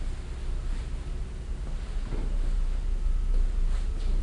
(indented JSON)
{
  "title": "cologne, mainzerstrasse-ubierring, buchhandlung",
  "date": "2008-09-02 17:28:00",
  "description": "mittags in der buchhandlucng, schritte auf steinboden, blättern von bücherseiten, gespräche des personals\nsoundmap nrw - social ambiences - sound in public spaces - in & outdoor nearfield recordings",
  "latitude": "50.92",
  "longitude": "6.96",
  "altitude": "52",
  "timezone": "Europe/Berlin"
}